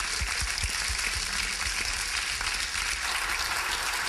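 Audience applauding, an even, sustained clapping that holds steady throughout.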